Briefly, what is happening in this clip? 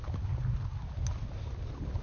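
Icelandic horses' hooves clopping irregularly on a dirt track, over a steady low rumble of wind on the microphone.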